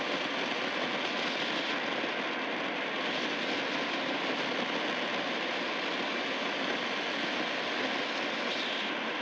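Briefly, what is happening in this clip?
Shortwave static and hiss from a Tecsun PL-880 receiver as it is tuned across empty frequencies in the 41-metre band.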